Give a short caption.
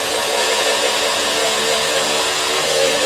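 Electric toothbrush switching on after a few light clicks and running with a steady buzz, its brush head scrubbing the bench grinder's painted switch housing to clean off marking. The buzz wavers in pitch as the brush is pressed and moved.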